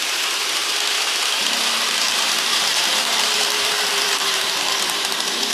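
Model Tokyo Metro 10000 series train running along the track: a steady mechanical rattle and whir of the motor and wheels on the rails, swelling a little as the cars pass close about one and a half to three and a half seconds in.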